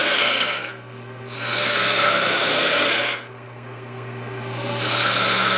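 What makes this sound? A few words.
wood lathe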